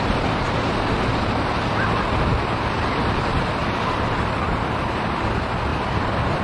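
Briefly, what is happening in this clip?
Steady rumble of wind on the microphone over the wash of surf breaking on a sandy beach.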